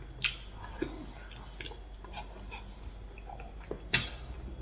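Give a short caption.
Close-up eating sounds of a person chewing and swallowing pounded yam with ogbono soup and meat.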